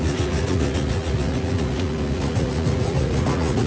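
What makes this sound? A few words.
crayon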